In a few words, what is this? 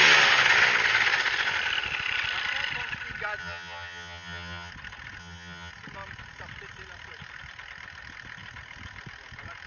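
paramotor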